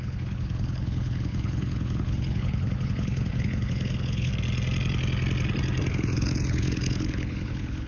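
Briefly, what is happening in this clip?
Kawasaki Zephyr 1100's air-cooled inline-four running through a Mid-Knight monaka aftermarket muffler.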